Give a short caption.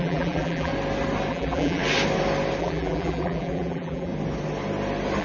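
Shanghai Kingstep eye drop washing, filling and capping machine running.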